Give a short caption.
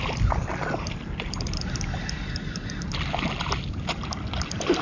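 Water sloshing and splashing around a kayak while a hooked fish thrashes at the surface.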